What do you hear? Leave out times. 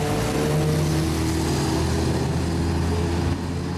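Sport motorcycle engines running and revving on a city street, mixed with passing car traffic.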